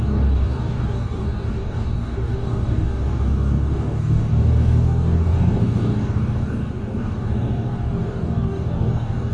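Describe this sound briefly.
Engine of a Mercedes-Benz Citaro C2G hybrid articulated bus with a Voith automatic gearbox, heard from inside the cabin just in front of the engine while the bus drives. It is a heavy rumble that swells and eases several times as the revs rise and fall.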